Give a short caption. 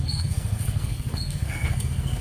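Birds chirping.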